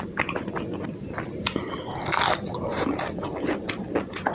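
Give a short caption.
Close-miked eating: dense crunching and chewing of dahi puri shells and raw green chilies.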